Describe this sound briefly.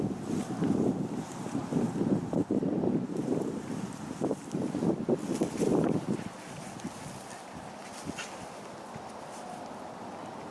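Gusting wind buffeting the microphone.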